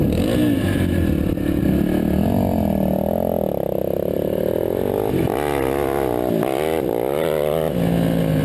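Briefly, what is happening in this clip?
Yamaha dirt bike's single-cylinder four-stroke engine running under way on a gravel trail, its pitch rising and falling with the throttle.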